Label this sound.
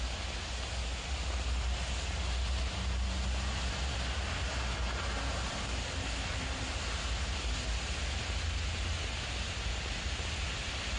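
rain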